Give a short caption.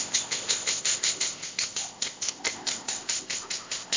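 Small hammer tapping a metal pin into the frame of a two-speed breast drill.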